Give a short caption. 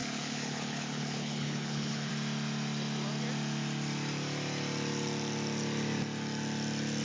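Motorcycle engine driving a homemade band sawmill, running steadily with a high hiss from the band blade.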